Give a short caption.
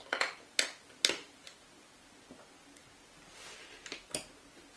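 Metal tyre levers clinking and clacking against each other and the wheel rim as they are worked between the rim and a solid electric-scooter tyre: about fifteen sharp, separate metallic clicks and knocks, irregularly spaced.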